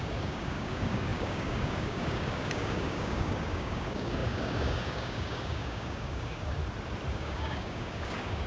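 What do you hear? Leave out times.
Sea waves washing against shoreline rocks, a steady surf with wind buffeting the microphone.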